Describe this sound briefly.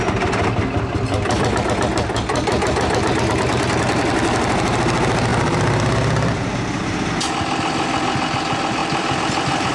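Lanz Bulldog's single-cylinder hot-bulb engine pulling a sled under load, with a deep, even pulse.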